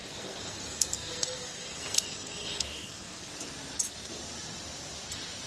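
Light metallic clinks and foil crinkles as steamed momos are lifted from an aluminium steamer and dropped into a foil takeaway tray, with a few sharp clicks, the loudest about four seconds in, over steady background noise.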